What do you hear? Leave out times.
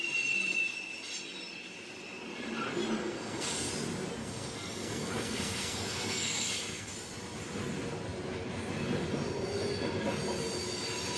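Loaded coal hopper cars of a freight train rolling past at speed.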